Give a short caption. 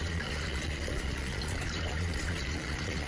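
Steady rain falling, heard faintly.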